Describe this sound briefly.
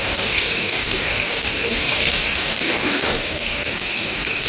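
Rainwater leaking through the terminal roof and splattering onto the seats and flooded stone floor: a steady hiss of many small splashes and drips.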